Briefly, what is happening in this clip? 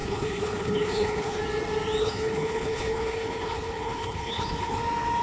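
ICF-built electric multiple unit local train running.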